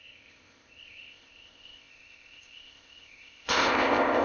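A single shot from a percussion cap lock 12-gauge muzzle-loading shotgun firing a black-powder load of number 4 shot, near the end. It is sudden and very loud, and its echo dies away over a second or more.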